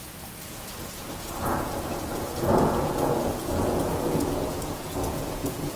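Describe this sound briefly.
Steady rain falling.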